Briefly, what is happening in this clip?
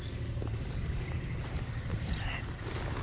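Honda Transalp 650's V-twin engine running steadily at low revs.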